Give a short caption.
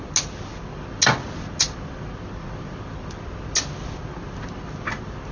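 Flint struck against a steel fire striker (hi-uchi-gane), a string of sharp metallic clacks at uneven intervals.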